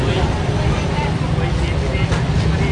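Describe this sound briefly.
Outdoor crowd background: scattered voices over a steady low rumble.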